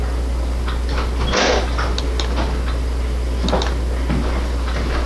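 A computer mouse clicking now and then as points are placed, with one louder click or knock about one and a half seconds in, over a low steady hum.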